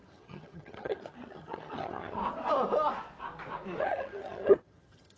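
People laughing and giggling, with a sharp knock near the end.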